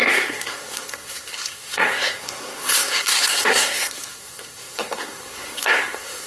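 Kitchen knife cutting vegetables: about eight separate, irregularly spaced knocks of the blade going through and striking down.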